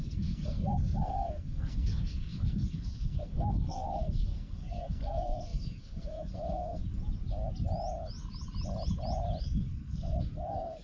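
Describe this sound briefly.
Spotted dove cooing over and over in short repeated phrases.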